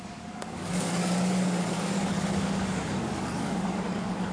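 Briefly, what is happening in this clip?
1959 Pontiac Bonneville with its Tri-Power 389 V8 driving by at low speed.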